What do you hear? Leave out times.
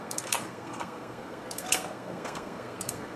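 Scattered computer mouse clicks and keyboard taps over a steady low room hum.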